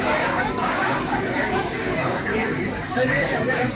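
Indistinct chatter of several people talking in a restaurant dining room, no single voice standing out. There is a very brief dropout just after the start.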